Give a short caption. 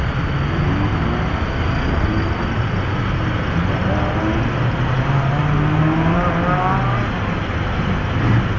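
Steady rumble of car engines in slow, packed traffic.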